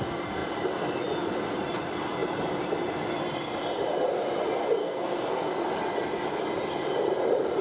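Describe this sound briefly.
Passenger train coaches passing close by at speed.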